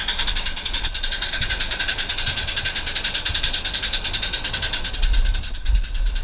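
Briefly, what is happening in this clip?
Multirotor camera drone whirring steadily, its propeller pitch rising and falling slightly, with an uneven low rumble underneath.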